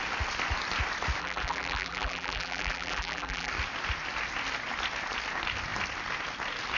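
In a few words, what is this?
audience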